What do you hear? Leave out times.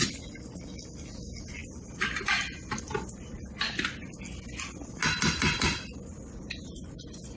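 Metal fork and small kitchen utensils clinking. There are scattered clicks.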